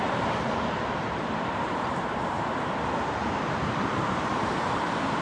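Jet noise from a Boeing 787-8 Dreamliner's GE GEnx turbofan engines as the airliner lands: a steady roar with a high whine running through it, mixed with road traffic.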